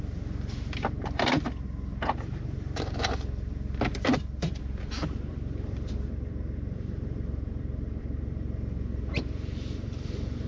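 Ford F-150 pickup's engine idling, a steady low hum heard from inside the cab, with several sharp clicks and knocks, the loudest about one and a half and four seconds in.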